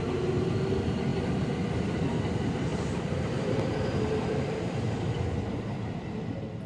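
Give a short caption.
JR West suburban electric multiple unit pulling along the platform, its inverter-driven traction motors whining up in pitch as it gathers speed over steady wheel-on-rail rumble.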